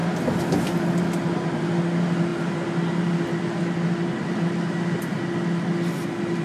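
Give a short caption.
Toronto Rocket subway train heard from inside the car as it runs through a station: the steady rumble of wheels on rail with a steady low hum under it.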